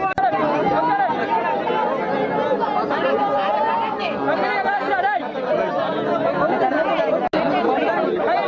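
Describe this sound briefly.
Crowd chatter: many people's voices overlapping in a steady hubbub.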